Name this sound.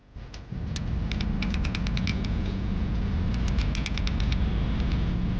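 whisk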